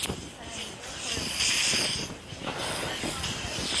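Axe body spray aerosol can hissing in short sprays, the strongest about one and a half seconds in.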